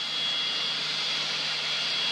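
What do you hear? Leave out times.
Boeing 727-227's three rear-mounted Pratt & Whitney JT8D turbofans running at taxi power as the jet taxis up close: a steady high whine over a rushing jet noise.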